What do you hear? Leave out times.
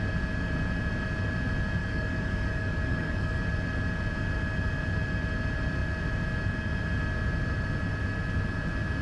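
Steady drone of an aircraft in flight: a low rumble with several constant high whining tones over it, unchanging throughout.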